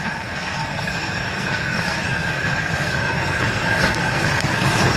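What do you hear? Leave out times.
Ivatt Class 2 2-6-0 steam locomotive hauling a train of coaches past at low speed.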